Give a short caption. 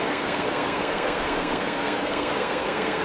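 Steady rushing background noise, with a few faint short chirps here and there.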